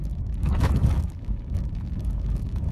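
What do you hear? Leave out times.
Cabin noise in a 2002 Fiat Punto 1.2 8-valve driving on snow and ice on studded winter tyres: a low engine and tyre rumble.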